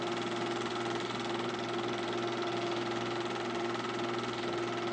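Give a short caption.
Steady whirring and clatter of a film projector running, with a constant hum and an even level throughout.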